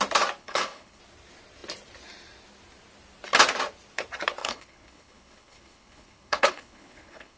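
Plastic skincare bottles and tubes being set down and shuffled into a wire-mesh drawer: a handful of short clattering knocks and rustles, the loudest cluster about halfway through.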